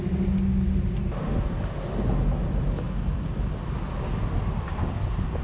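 Wind buffeting the microphone over street traffic noise, with a steady motor-vehicle engine hum that stops about a second in.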